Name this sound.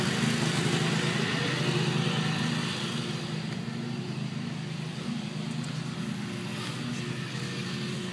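engine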